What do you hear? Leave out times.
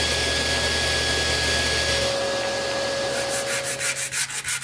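Table saw running with a steady motor whine while it cuts small wooden parts.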